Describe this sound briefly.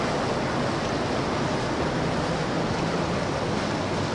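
Sunseeker motor yacht running past and away: a steady low engine hum under the rush of its wake and churned water.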